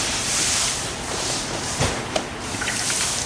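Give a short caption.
Brake fluid and air spurting and trickling through a clear bleed hose into a plastic bottle as the caliper's bleeder screw is cracked open with the pedal held down, heard as a soft hiss with a couple of small clicks.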